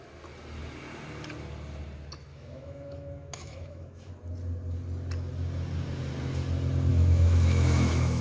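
A low engine rumble that grows steadily louder and is loudest shortly before the end, with a few light clicks of a metal spoon and fork against the plate.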